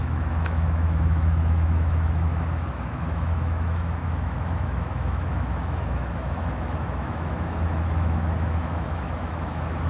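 Steady low hum of an engine running at a constant speed, with outdoor background noise over it.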